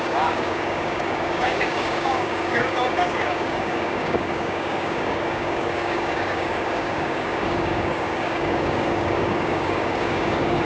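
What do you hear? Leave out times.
Steady hum of a boat's engine holding one constant tone, with voices talking in the background.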